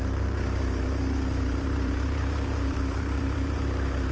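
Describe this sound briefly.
A small light-aircraft piston engine running steadily at constant speed, heard from on board in flight.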